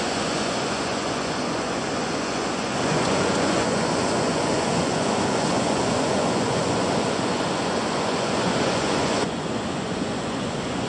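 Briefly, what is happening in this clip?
Ocean surf: waves breaking and washing up the beach, a steady rush of noise.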